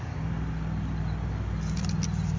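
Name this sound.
engine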